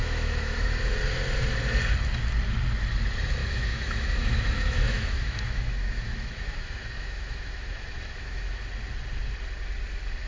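Motorcycle engine pulling away from a standstill and accelerating, the revs rising twice as it changes up, then settling to a steadier, quieter cruise, with wind rush on the helmet-mounted microphone.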